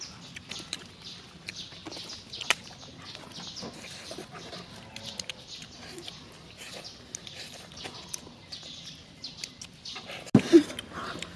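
People biting and chewing grilled pork ribs: wet lip-smacking and chewing clicks throughout, with a louder bite and mouth sound near the end.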